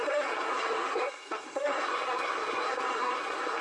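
Cobra CB radio's speaker hissing with static while its weather-band channels are stepped through: no station is received on these channels. The hiss dips briefly about one and a half seconds in, and a few short tones sound during it.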